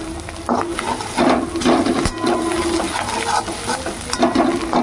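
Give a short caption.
Chopped onion, garlic and green chillies sizzling in oil in a steel kadhai, stirred with a metal slotted spoon that scrapes and clicks against the pan in repeated strokes.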